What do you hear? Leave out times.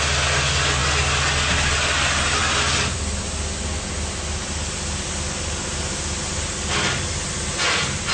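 Hitachi EX3600 mining excavator running, a steady low engine hum under a loud hissing rush of air that cuts out briefly several times.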